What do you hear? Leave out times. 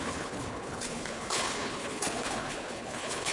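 Badminton rackets striking shuttlecocks.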